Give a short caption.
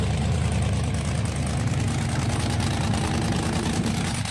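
Supercharged V8 with a roots-type blower and twin carburettors in a Chevrolet El Camino, running at a steady idle.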